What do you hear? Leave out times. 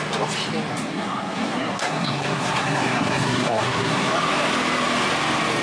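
A steady low vehicle hum in the background, with scattered sharp clicks and knocks from plastic motorcycle fairing panels being handled and fitted.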